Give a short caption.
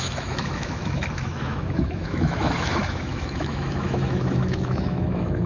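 Wooden oars of a sliding-seat canoe rowing rig dipping and splashing through calm water in irregular strokes, with water lapping at the hull and some wind on the microphone.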